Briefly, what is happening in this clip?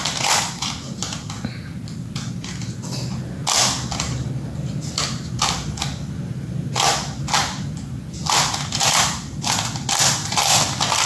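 Skewb puzzle being twisted by hand: uneven runs of sharp plastic clicks as its pieces turn, with short pauses between runs.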